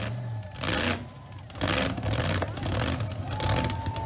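Two mega trucks' engines running at high revs as they pull against each other on a chain, wheels spinning in the dirt. The noise drops away for about two seconds after the start, with a brief surge about a second in, then comes back loud and steady.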